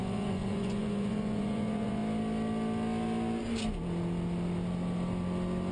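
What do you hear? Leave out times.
Toyota MR2 Roadster race car's 1.8-litre four-cylinder engine, heard from inside the cabin, pulling hard under full throttle.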